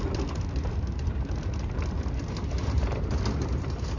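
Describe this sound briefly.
Shopping cart rolling over asphalt.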